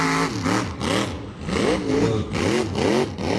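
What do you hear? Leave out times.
Mud-bog truck engines revving hard as lifted pickups on paddle tires plough through a mud pit.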